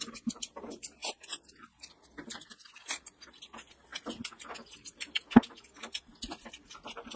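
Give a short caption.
Close-miked eating sounds: chewing, lip smacking and wet clicks of a mouth and curry-covered fingers handling spicy meat curry.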